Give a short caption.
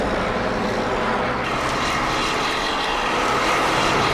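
A bus driving along a highway: a steady engine drone with road and wind noise.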